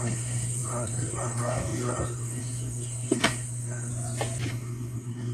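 Chickens clucking in short calls during the first half, with two sharp knocks a little past the middle from a shovel turning a heap of burning rice hull.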